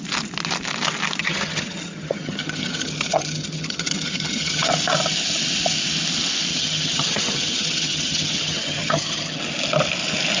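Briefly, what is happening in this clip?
Butter sizzling and frying in a pan: a steady hiss that swells in patches, with scattered sharp clicks and knocks.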